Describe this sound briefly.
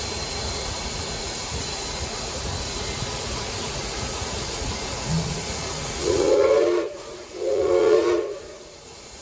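Steady steam hiss in the cab of Southern Railway 4501, a 2-8-2 Mikado steam locomotive.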